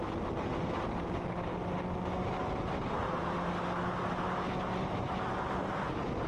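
Wind rushing over the microphone of a sportbike at road speed, with the Triumph Daytona 675's inline three-cylinder engine running faintly underneath at a fairly steady cruise.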